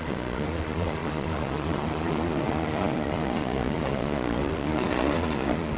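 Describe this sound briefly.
Passenger trains rolling slowly over station tracks: a steady rumble of wheels on rail that grows louder.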